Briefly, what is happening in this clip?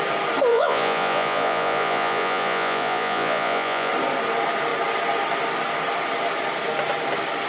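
Two short, high animal calls, each a single quick pitch glide.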